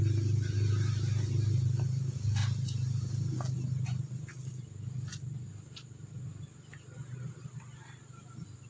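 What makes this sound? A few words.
running water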